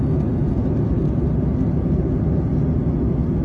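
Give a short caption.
Steady low drone of an airliner cabin in flight, the engine and airflow noise of the plane.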